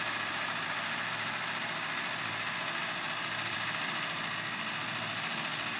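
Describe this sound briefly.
Massey Ferguson 6715S tractor's diesel engine running steadily under load as it pulls a four-furrow plough through the soil.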